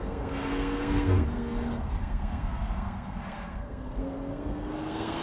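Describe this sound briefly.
Car engine accelerating.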